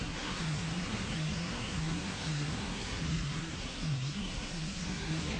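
Jet ski engine running at speed, its pitch rising and dipping about once a second, over a steady rush of wind and water.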